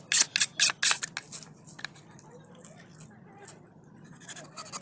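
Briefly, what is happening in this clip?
A kitchen knife working a fish on a wooden chopping board.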